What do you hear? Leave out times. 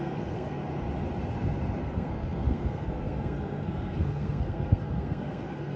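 Boeing 737 jet engines on an airport ramp.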